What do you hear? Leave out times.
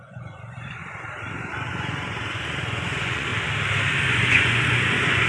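A motor vehicle passing by.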